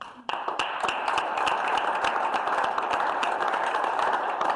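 Audience applauding: many people clapping together, starting about half a second in and staying loud and steady.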